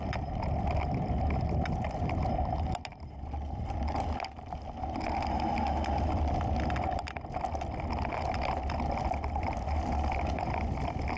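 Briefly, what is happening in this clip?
Wind rumbling on the microphone of a camera moving fast along a bumpy dirt trail, with a steady mid-pitched drone and scattered knocks and rattles from the jolting mount.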